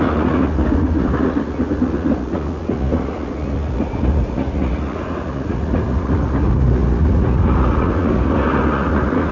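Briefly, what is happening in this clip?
Diesel multiple unit on the move, heard from on board: a steady engine hum under wheel and rail noise with clicks over the rail joints.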